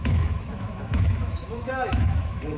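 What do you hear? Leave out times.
A basketball being dribbled on a sports-hall floor during a game, as irregular thumps that echo around the hall.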